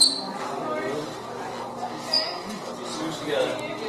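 Party guests chattering in a room, several voices overlapping with no single speaker clear. Two short, sharp high-pitched squeaks cut through, the first just after the start and the second about two seconds later.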